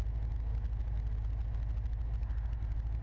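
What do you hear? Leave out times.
Drag car's engine, heard from inside the cabin, cutting in after a brief silence and idling steadily at low rpm.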